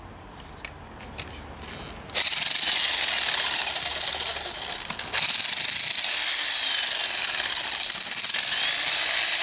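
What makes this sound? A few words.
demolition hammer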